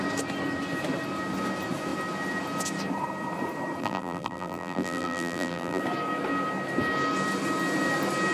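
Steady machinery drone inside an airport jet bridge, with two constant high-pitched whines over a low hum and a few light knocks.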